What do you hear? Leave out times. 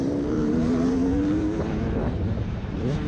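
Dirt bike engine revving hard under race riding, its pitch repeatedly climbing and dropping as the throttle is worked and the gears are changed.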